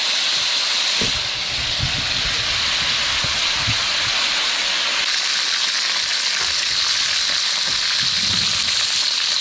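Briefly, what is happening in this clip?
Baby octopus sizzling and frying in a steel wok with a steady hiss, stirred now and then with a bamboo spatula that gives a few brief scrapes and knocks.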